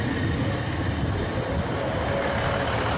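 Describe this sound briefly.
British Rail Class 153 single-car diesel multiple unit arriving and running slowly past close by, its underfloor Cummins diesel engine and wheels on the rails making a steady rumble that swells as the cab end passes.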